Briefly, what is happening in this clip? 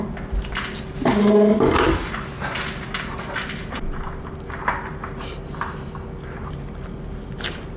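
Sounds of a meal at a table: light clicks and clinks of chopsticks, spoons and dishes, with chewing.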